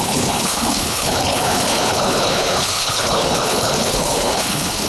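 Single-burner propane camp stove burning with a steady rushing hiss under tortillas warming over the flame.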